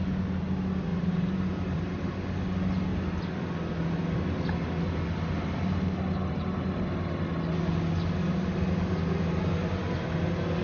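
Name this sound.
combine harvester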